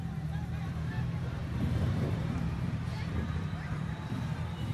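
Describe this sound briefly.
Crowd voices over the steady low rumble of vehicles moving slowly through a street crowd.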